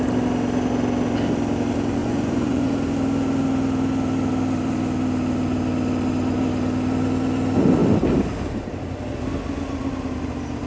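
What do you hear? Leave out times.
Honda VFR800's V4 engine running on the road at steady revs.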